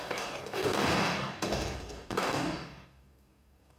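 Plastic legs and body of a 3D-printed robot dog knocking and thudding against the floor as it flails and collapses in a failed attempt to stand. The knocks come in a quick series, the loudest about a second in, and die away after about three seconds.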